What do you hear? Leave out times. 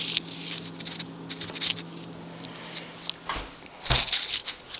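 An open refrigerator hums steadily and low.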